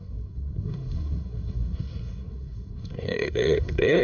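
Low, steady engine rumble of a Suzuki Swift idling, heard from inside the cabin. About three seconds in, a louder voice-like sound begins over it.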